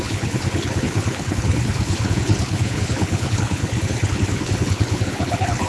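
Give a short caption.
Motorcycle engine running at a steady pace with road noise from riding over a rough dirt road, a constant low rumble.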